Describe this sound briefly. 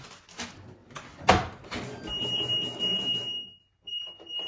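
Clothes rustling and scattered knocks and thumps as laundry is loaded into an LG front-loading washing machine.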